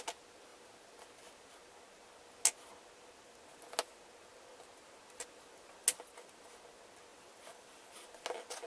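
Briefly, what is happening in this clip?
Small wooden toy-tractor parts clicking and tapping as they are handled, fitted together and set down on a cutting mat: scattered sharp clicks.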